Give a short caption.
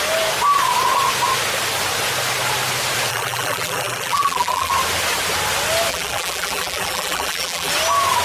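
Zebra doves cooing.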